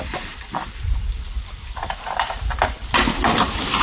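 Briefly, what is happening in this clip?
Cut bamboo poles being handled among dry undergrowth.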